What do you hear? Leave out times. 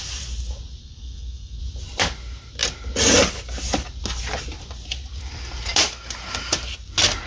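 Cardstock being handled on a cutting mat and on a Fiskars paper trimmer: several sharp clicks and knocks as pieces are set down and the trimmer is worked, with a few short swishes of paper sliding.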